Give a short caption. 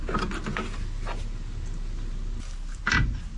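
Hand tools and metal parts clinking, knocking and scraping as a MerCruiser Alpha One stern drive is worked on for removal.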